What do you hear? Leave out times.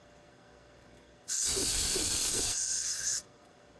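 MIG welding arc from a Blue Demon BLUEARC 140MSI inverter welder crackling and hissing as short test beads are laid on 3/16-inch steel, with the wire speed turned up near wide open, a setting the welder found too much. It comes in bursts.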